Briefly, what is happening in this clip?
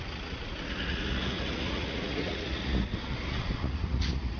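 Road traffic: motor vehicle engines running and passing as a continuous low rumble.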